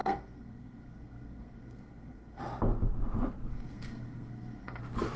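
Handling noises over a steady low hum: a sharp clink a little under half a second in, then a thump and rustling a few seconds later, and more rustling near the end.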